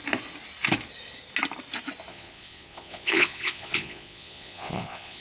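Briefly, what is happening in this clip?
Steady, high-pitched insect chorus with a fast pulsing trill, with scattered short knocks and clatters from handling plastic buckets of caught fish.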